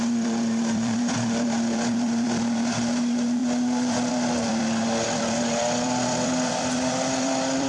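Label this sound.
SUV engine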